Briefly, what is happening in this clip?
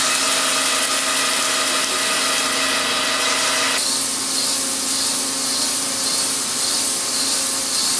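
Hillary Machinery RT1250U horizontal boring mill running, its integrated facing head rotating and cutting a metal workpiece.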